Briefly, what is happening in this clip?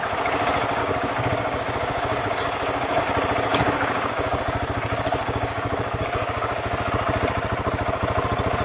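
GasGas ES700 enduro bike's single-cylinder four-stroke engine running while ridden off-road.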